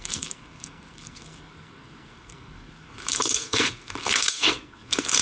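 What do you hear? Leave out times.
Glossy purple glitter slime being squeezed, stretched and pressed by hand, giving wet clicks and crackles.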